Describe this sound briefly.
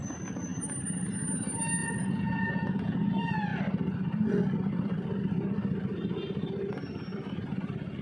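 Slow city street traffic: motorcycle and vehicle engines running close by.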